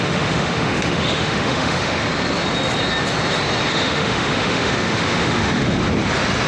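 Steady outdoor city background rumble, even and without any clear tone, with a faint click about half a second in.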